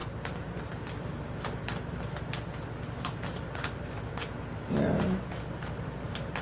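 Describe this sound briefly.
A deck of tarot cards being shuffled by hand, with many short, irregular card clicks and snaps.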